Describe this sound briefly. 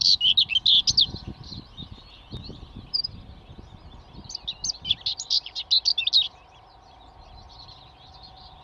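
Birdsong.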